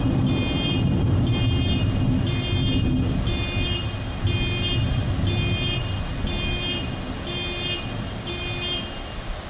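A vehicle alarm sounding a pitched pulse about once a second, stopping about nine seconds in, over the steady hiss of heavy, wind-driven rain.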